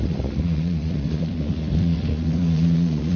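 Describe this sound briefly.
Car engine running steadily at idle: an even low drone that holds one pitch throughout.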